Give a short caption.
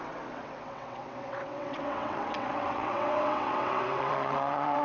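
Ferrari Challenge race cars' V8 engines accelerating past, each rising repeatedly in pitch through the gears.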